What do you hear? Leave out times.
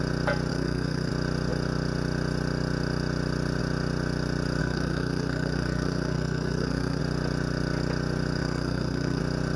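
An engine idling steadily at one unchanging pitch.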